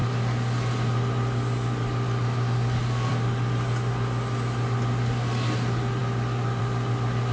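Steady low machine hum, even in level, with a few fainter steady tones above it.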